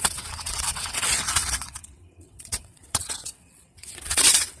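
Rustling and crunching movement noise over grass, dense for the first two seconds, then a few sharp clicks and a louder rustle near the end.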